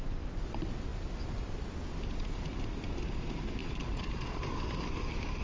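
Small live-steam garden locomotive running slowly along its narrow-gauge track, with a faint hiss of steam and a scatter of light metallic ticks from about two seconds in, over a low steady rumble.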